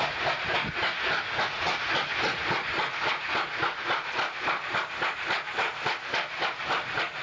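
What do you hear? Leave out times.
NSWGR C38-class locomotive 3801, a two-cylinder 4-6-2 Pacific, working hard with a fast, even steam exhaust beat as it approaches and passes.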